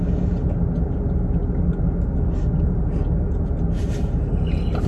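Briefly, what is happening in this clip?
Steady low rumble inside a car cabin with the engine idling, with a few faint short clicks.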